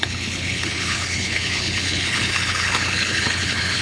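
Bachmann HO-scale 4-8-4 Northern model steam locomotive with an old pancake motor running along sectional track: a steady gritty whir of motor and gearing with faint clicks from the wheels on the rails, over a low steady hum.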